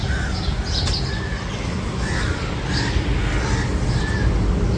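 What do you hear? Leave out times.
Crows cawing in the trees, several short calls in a row over a low, steady rumble of city traffic.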